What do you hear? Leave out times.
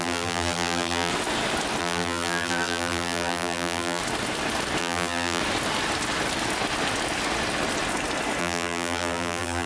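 Heavy rain pouring onto a flooded asphalt street: a dense, steady hiss of drops splashing on water and pavement.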